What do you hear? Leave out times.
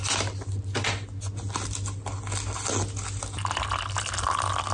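A paper tea-bag wrapper crinkling and tearing.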